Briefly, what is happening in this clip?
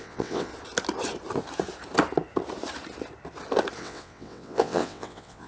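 Cardboard boxes being handled and opened by hand: flaps pulled open and boxes set down and lifted, giving irregular short knocks, scrapes and rustles of cardboard.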